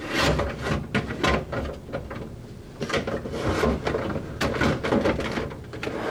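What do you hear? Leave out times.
Plastic refrigerator crisper drawers being fitted onto their slide rails and pushed in: light scraping of plastic sliding in the side channels, with scattered clicks and knocks as the bracket tabs seat.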